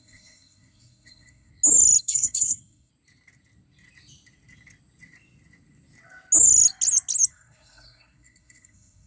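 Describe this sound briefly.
Blue-crowned hanging parrot (serindit) calling.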